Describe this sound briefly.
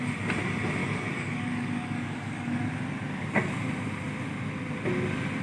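Cat 313D2 GC excavator's diesel engine and hydraulics working under load as it digs and loads soil into a dump truck: a steady drone that swells in two long stretches, with a few sharp knocks.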